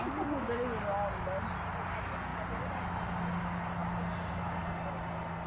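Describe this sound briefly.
Indistinct chatter of people talking near the arena rail.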